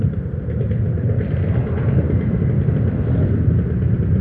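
Motorcycle and car engines idling in traffic stopped at a red light, a steady low rumble. A hissier layer of traffic noise joins about one and a half seconds in.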